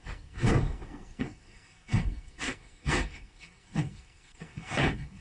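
About ten irregular knocks and clatters from hand work on bamboo, the loudest near the start and about four and a half seconds in.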